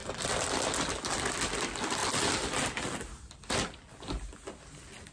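Packaging and clothing rustling and crinkling as an outfit is unpacked and handled, for about three seconds. Then a single sharp click, after which only faint handling sounds remain.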